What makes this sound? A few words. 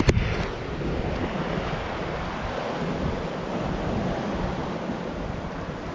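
ocean waves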